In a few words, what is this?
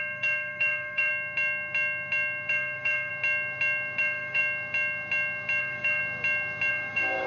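train horn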